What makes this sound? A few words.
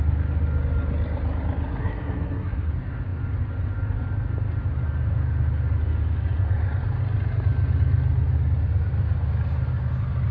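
locomotive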